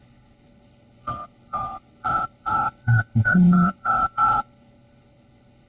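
Touch-tone telephone keypad dialling a number: about nine short two-note beeps in quick succession, starting about a second in.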